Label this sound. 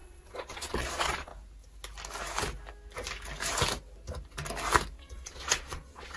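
binder pages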